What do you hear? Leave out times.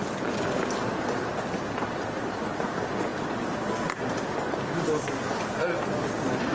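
Indistinct chatter of several people.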